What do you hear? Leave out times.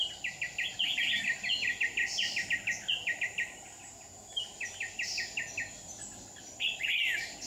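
Red-whiskered bulbul singing: short phrases of quick repeated notes and sweeping whistles, one after another with brief pauses.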